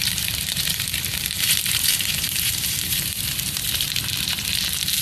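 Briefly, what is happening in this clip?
Eggs and sausages frying in a small pan over an open wood fire, a steady sizzle.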